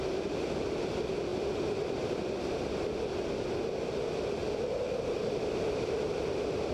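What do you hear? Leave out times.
Siemens-Halske Sh 14A seven-cylinder radial engine of a VL Viima II biplane droning steadily in flight, mixed with heavy wind rush over the wingtip microphone.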